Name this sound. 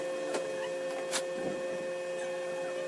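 phone parts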